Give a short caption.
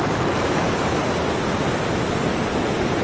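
Small surf breaking and washing up a sandy beach: a steady rush of water.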